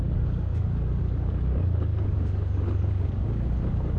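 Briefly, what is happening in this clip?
TVS NTORQ 125 scooter's single-cylinder engine running steadily under way, a continuous low drone that shifts slightly in pitch now and then.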